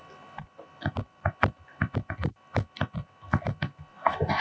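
Stylus tapping and dragging on a tablet screen while handwriting a word: a run of soft, irregular thuds and clicks, about two or three a second, with a louder, noisier stretch near the end.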